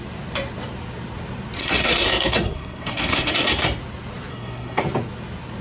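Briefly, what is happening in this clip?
Turning gouge cutting into a spinning, out-of-round red cedar blank on a wood lathe.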